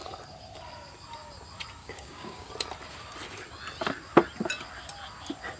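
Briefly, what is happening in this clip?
Eating at a table: chopsticks clicking against porcelain bowls, with chewing and faint low murmurs, a few sharp clicks standing out. A steady high thin tone runs underneath.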